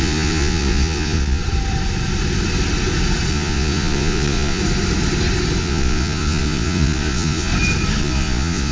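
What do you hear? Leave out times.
CLRV streetcar running along its track.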